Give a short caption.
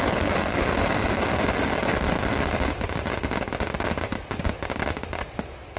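Vedikettu fireworks display: massed firecrackers going off in a dense, continuous barrage.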